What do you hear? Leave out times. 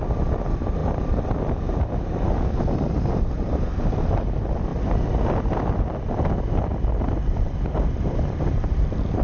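Steady wind rush on the microphone from a moving motorcycle, with the bike's engine and road noise running underneath.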